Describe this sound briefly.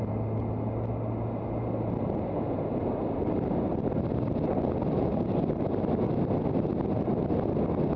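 Loud wind noise rushing over a helmet camera's microphone on an electric motorcycle conversion under way.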